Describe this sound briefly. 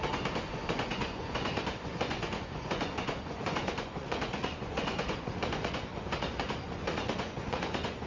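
Double-stack container freight train of BLC wagons passing, its wheels clattering over the rail joints in a fast, even rhythm over a steady rolling rumble.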